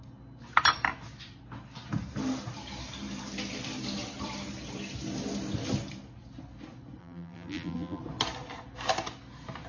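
A metal spoon clattering down on a wooden cutting board, then water running steadily for about four seconds, with a few more clinks of kitchenware near the end.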